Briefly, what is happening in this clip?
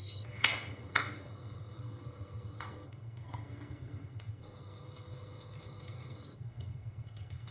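A frying pan and dried insect larvae clattering on a glass-ceramic induction hob: the pan knocked, moved and set down, and larvae tipped from it into small glasses and bowls.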